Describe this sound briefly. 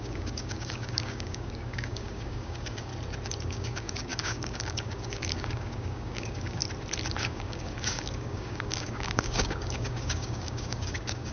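Maltese dogs crunching and chewing hard homemade sweet potato dog cookies.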